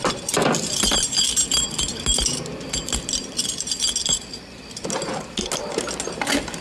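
Metal dog tags on a bead chain faintly clinking and jingling as they are handled, in scattered light clicks that thin out midway and pick up again.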